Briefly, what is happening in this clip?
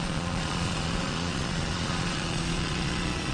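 Electric Vario Airwolf scale RC helicopter's motor and rotors whining steadily in flight and on landing.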